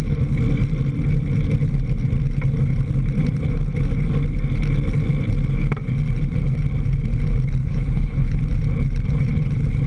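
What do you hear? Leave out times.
Steady rumbling riding noise from a mountain bike moving fast over a dirt trail, picked up by a camera fixed low on the front fork: wind buffeting and tyre roll, with a few light clicks and rattles.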